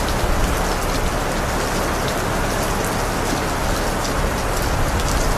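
Steady rain, an even hiss with scattered faint patter of drops.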